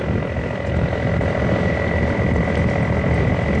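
Steady low rumble of a river sand barge's engine running, with a faint steady high whine above it.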